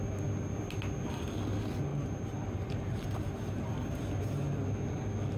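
Cardboard parcel sealed with packing tape being handled and pierced with a pen: scattered sharp clicks and crinkles of tape and cardboard over a steady low hum.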